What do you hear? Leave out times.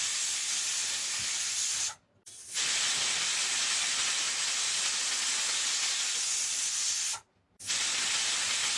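Prestige Popular pressure cooker whistling: steam blasting out past the weight valve in a loud, steady hiss.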